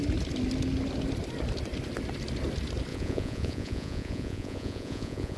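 Strong wind buffeting the microphone: a loud, ragged, uneven rumble.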